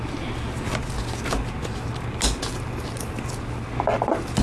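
Baseball trading cards being handled in gloved hands: a sharp click about halfway through, then a few quicker clicks and light rubbing near the end as cards are flipped and slid off the stack. A faint steady hum runs underneath.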